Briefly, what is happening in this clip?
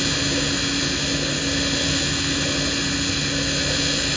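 TIG welding arc on stainless steel pipe: a steady hiss over a low steady hum.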